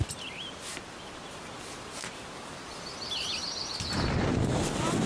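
Two sharp clicks of paragliding harness hardware, with small birds chirping now and then, followed by a loud rushing whoosh about three and a half seconds in.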